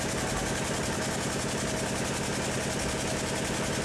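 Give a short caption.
An engine running steadily at idle, a constant drone with a fast even throb.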